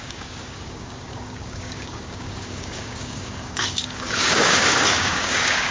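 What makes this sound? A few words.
beer can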